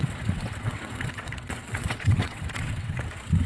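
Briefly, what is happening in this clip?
Mountain bike ridden down a dirt singletrack.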